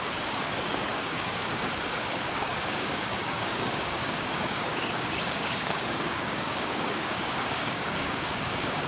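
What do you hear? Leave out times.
Tropical forest ambience: insects buzzing steadily at a high pitch.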